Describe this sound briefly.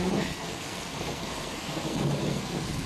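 Steady rain falling on the surface of an outdoor swimming pool and the paving around it.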